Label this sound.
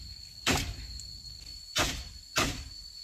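knocking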